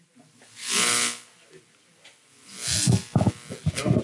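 A breathy rush of noise into a handheld microphone about a second in. Near the end comes another rush and a run of soft knocks from the microphone being handled.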